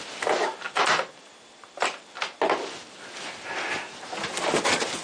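Scattered knocks, clicks and rustles in a small room as a person moves about and handles things, with a quiet moment about one and a half seconds in.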